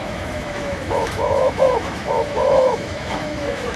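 Spotted dove cooing: a phrase of about five short coos, the last one a little longer, starting about a second in. Fainter coos from other doves are heard around it.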